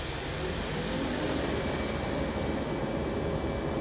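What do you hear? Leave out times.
Heavy diesel machinery.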